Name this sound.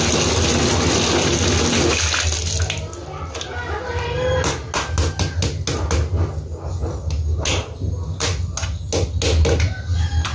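tap water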